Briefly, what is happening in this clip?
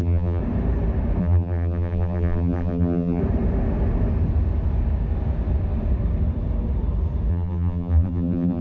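Steady low rumble of wind and road noise on a microphone moving along with a bicycle.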